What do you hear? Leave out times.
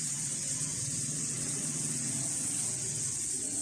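Gas welding torch flame hissing steadily while brazing a freezer's refrigerant pipe joint.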